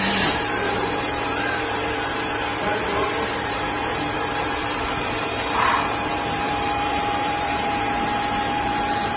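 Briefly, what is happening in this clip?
CNC lathe with automatic loading running through its program: a steady machine hum with a constant whine.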